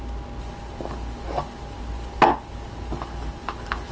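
Small cardboard gift boxes handled on a tabletop: light taps and clicks, with one sharp knock about two and a half seconds in, over a faint steady hum.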